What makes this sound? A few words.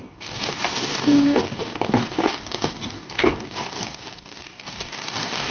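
plastic bag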